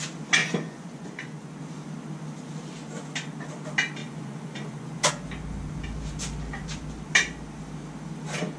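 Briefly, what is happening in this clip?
Scattered metal clinks, clanks and knocks of an engine and its steel engine stand being handled and worked into position.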